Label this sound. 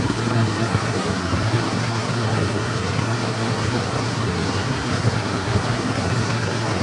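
kitchenware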